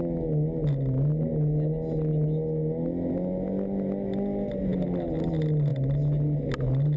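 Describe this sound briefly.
Honda Civic rally car's B16B 1.6-litre four-cylinder VTEC engine heard from inside the cabin, revving up and dropping back over and over through gear changes and lifts as the car is driven flat out.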